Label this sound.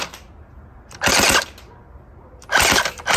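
gel blaster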